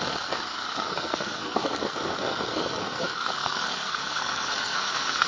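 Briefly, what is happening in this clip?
Off-road motorcycle engine running as the bike is ridden along a dirt track, its pitch rising and falling with the throttle.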